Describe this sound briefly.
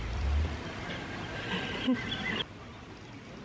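Blue slate turkey tom calling while strutting in display.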